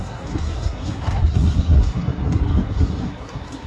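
Hoofbeats of a dressage horse trotting on a sand arena: a string of dull low thuds, loudest around the middle.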